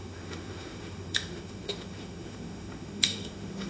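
Close-up chewing of a mouthful of stuffed bell pepper with turkey, vegetable and spaghetti-sauce filling, with two sharp clicks, about one and a half seconds in and near the end, and a faint steady low hum underneath.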